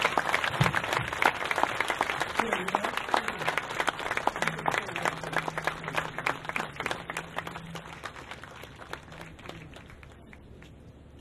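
Audience applauding, thinning out and dying away about ten seconds in.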